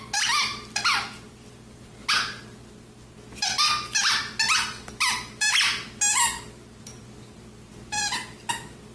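Squeaker inside a plush dog toy squeaking over and over as a vizsla chews it, in irregular runs of short squeaks that each drop in pitch, busiest in the middle and sparser near the end.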